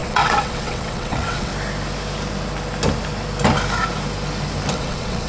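Pakoras frying in hot oil with a faint steady sizzle, under a low steady hum. A wire skimmer clinks sharply against the metal pan four times, loudest about half a second in, as the fried pakoras are lifted out.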